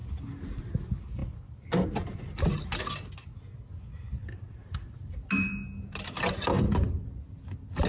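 Scattered light clicks, knocks and rattles of hands handling parts at the engine's oil filler, with a louder click near the end as the dipstick handle is gripped to pull it out.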